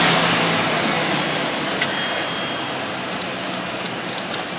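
Chevrolet square-body pickup engine revved and settling back toward a steady idle, loudest right at the start and easing down over the next few seconds. A single sharp click about two seconds in.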